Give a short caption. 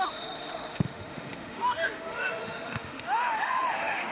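Footballers shouting and calling to one another on the pitch, with no crowd noise behind them.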